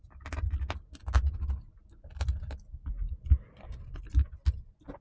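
A dozen or so irregular light clicks and taps from a T5 Torx screwdriver and small screws working on a MacBook Air's battery fixings.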